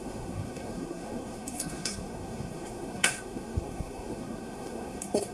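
Metal spoon and fork clinking against a stainless steel bowl of noodles: a few sharp clinks, a cluster about one and a half seconds in, the loudest just past the middle with a short ring, and two more near the end.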